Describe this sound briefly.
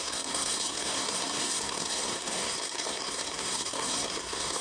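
Pulsed MIG (GMAW-P) welding arc of a robotic welder: a steady buzzing hiss with an even, unbroken tone.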